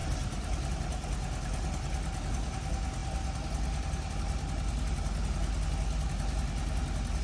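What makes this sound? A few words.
aircraft engine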